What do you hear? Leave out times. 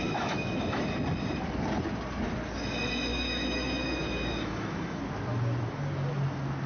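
Alstom Citadis C1-class tram pulling in: first its electric traction motors whine up and down in pitch.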